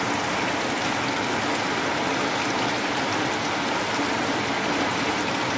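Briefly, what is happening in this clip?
Rain falling onto standing water, a steady hiss of many drops splashing on the surface.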